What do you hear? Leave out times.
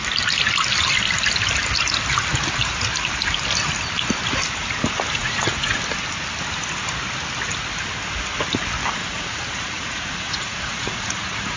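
Garden fountain running: a bell-shaped sheet of water from a nozzle atop a stone dome splashes and trickles onto the stones, with many small drips.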